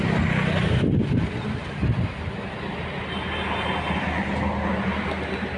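A motor engine running steadily, with a couple of louder short bursts about one and two seconds in.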